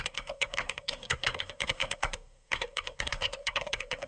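Computer keyboard typing: a rapid run of key clicks with a short pause about two and a half seconds in.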